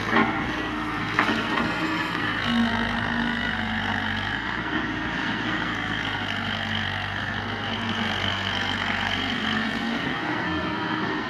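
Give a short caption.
JCB tracked excavator's diesel engine running steadily as the boom and bucket work in sand, its tone shifting with the hydraulic load.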